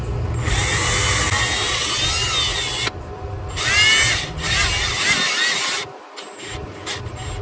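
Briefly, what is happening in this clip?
Cordless drill spinning a small bit wrapped in steel wool in short runs, its pitch rising and falling as it is started and stopped. It is scouring green corrosion out of the pins of an outboard motor's wiring connector.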